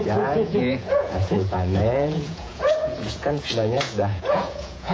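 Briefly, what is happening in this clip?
Speech: people talking in a language the recogniser left untranscribed, with the pitch bending and breaking as in ordinary conversation.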